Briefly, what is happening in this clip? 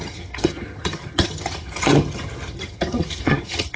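Plastic shrink wrap being cut, pulled and crinkled off a cardboard box.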